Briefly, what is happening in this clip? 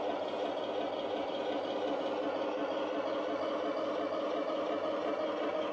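RC model tanks' built-in sound units playing a simulated tank engine idle through small speakers.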